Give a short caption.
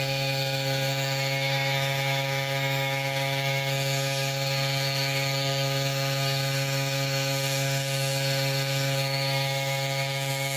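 Small airbrush compressor humming steadily while the airbrush blows air over freshly stencilled nail paint to dry it, a hiss of air above the hum that shifts a few times.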